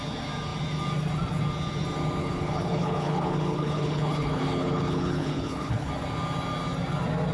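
Constant high-pitched hum from the Guru 360° gimbal stabilizer's motors, picked up by the Nikon KeyMission 360's built-in microphone, with an airplane flying over at the same time.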